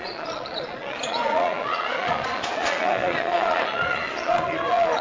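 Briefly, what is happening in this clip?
Basketball dribbled and bouncing on a hardwood gym floor during play, with spectators and players talking and calling out, echoing in the gym.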